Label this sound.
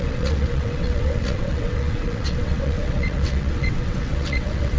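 turntable motor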